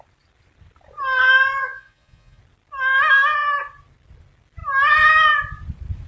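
Domestic tabby cat meowing three times, each call about a second long, followed near the end by a low rumbling noise.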